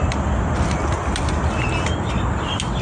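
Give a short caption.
Steady low rumble of wind and tyre noise from an electric scooter being ridden over a path and onto grass.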